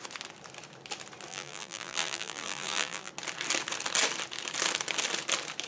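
Clear plastic packaging crinkling and crackling as it is handled and pulled open, getting louder from about one and a half seconds in.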